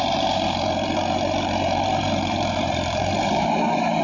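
Farmtrac 60 tractor's diesel engine running steadily while pulling an 11-tine cultivator through the soil, its low tone shifting about three and a half seconds in.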